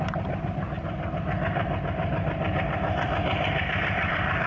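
ALCO-type diesel locomotive hauling a passenger train, its engine running under load with a low rumble and a fast, even chatter. It grows louder as the train approaches.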